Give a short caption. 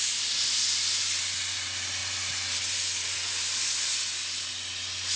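Steam locomotive C56 160 hissing steam without a break.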